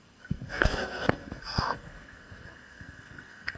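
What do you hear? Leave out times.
Shiba Inu lapping water from a stainless-steel bowl.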